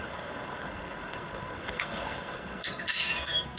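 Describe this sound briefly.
Sharp metal clicks and clinks of hand work on a diesel fuel system being bled of air.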